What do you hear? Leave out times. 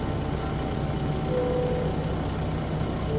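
Bus diesel engine idling, heard from the back seat inside the bus.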